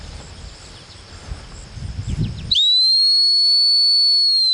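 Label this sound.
dog whistle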